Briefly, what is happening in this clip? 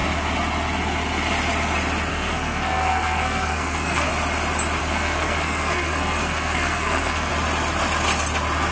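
Deutz D4006 tractor's air-cooled three-cylinder diesel running steadily under load, driving a PTO flail mulcher as it shreds brush and undergrowth.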